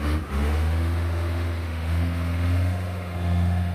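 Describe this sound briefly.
Engine of a tracked rice carrier loaded with rice bags, revving up and down again and again as it churns through deep mud.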